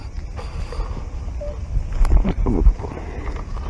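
Knocks and scuffs of a red plastic bucket holding water as it is handled and lowered to the shallow water's edge to release small fish, loudest between about two and three seconds in. A low wind rumble on the microphone runs underneath.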